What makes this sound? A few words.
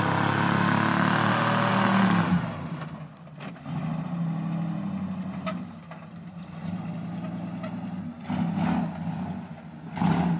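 truck engine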